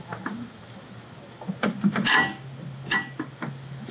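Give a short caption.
A few light metallic clinks and clicks of a socket and extension being fitted to a cylinder head bolt, two of them ringing briefly.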